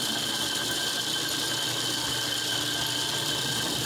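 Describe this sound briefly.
Metal lathe running with its chuck spinning as a hand-fed cutting tool turns down a metal workpiece: a steady high whine.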